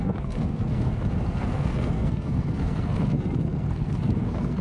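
Wind buffeting the microphone of a camera on a moving mountain bike, over the steady rumble of knobby tyres rolling on dry gravelly sand, with a few small clicks and rattles.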